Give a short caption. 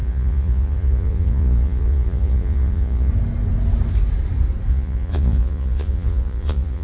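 Car driving slowly over a rough, broken road, heard from inside the cabin: a steady low rumble of engine and tyres with scattered knocks and clicks from bumps and loose stones.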